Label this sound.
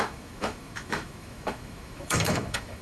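footsteps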